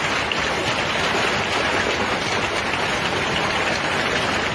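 Heavy hail pelting a swimming pool and lawn: a dense, steady hiss of countless hailstones splashing into the water and striking the grass.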